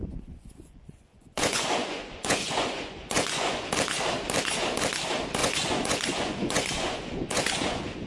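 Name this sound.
gunshot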